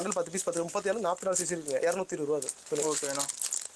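A man talking almost without pause, with the crinkle of plastic shirt packaging being handled under his voice.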